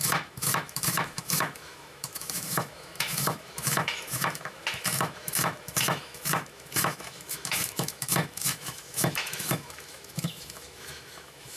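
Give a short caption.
Wide-bladed kitchen knife slicing garlic cloves on a bamboo cutting board.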